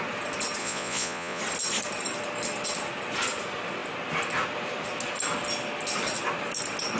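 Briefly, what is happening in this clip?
A dog chasing its tail, making whimpers and short yips among many quick, sharp clicks and scuffles.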